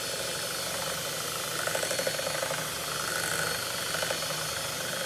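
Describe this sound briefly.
Mondial electric hand mixer running, its steel beaters whisking thick, fridge-set custard cream smooth to break up lumps.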